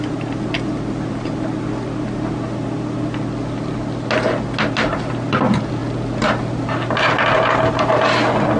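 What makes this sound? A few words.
cable handling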